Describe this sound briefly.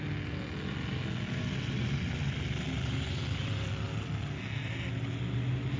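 Engines of a field of enduro-class trucks racing, running hard in a continuous drone, with pitch rising and falling as trucks accelerate, lift and pass.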